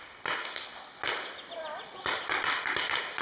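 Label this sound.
paintball marker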